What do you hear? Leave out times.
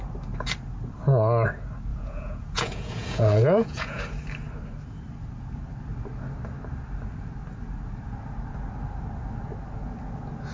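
A cigar being lit with a match and puffed on.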